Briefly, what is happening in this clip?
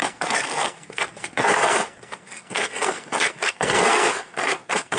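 Small pointed trowel scraping and scooping through a cement-and-sand mix in a metal basin, in quick repeated strokes.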